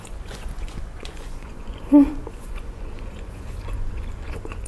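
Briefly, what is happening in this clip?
A person biting and chewing food: rice and fresh greens eaten by hand, with scattered small crunches and mouth clicks.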